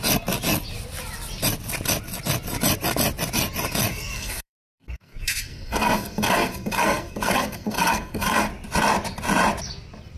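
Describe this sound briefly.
Curved iron blade scraping the last husk fibres off a coconut shell in repeated rasping strokes.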